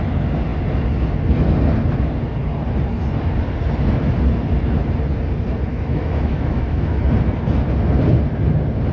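Steady running noise of a Class 319 electric multiple unit at speed, heard inside the passenger saloon: a continuous low rumble of wheels on rail and the body in motion.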